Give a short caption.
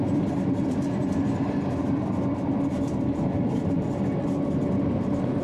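Interior of a 1913 Oslo tram car running on rails.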